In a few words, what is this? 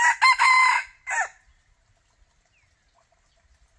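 rooster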